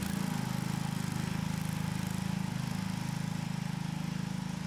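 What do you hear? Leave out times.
Sears ST16 garden tractor engine running steadily under load while plowing, its pitch sagging briefly a couple of times as the plow bites.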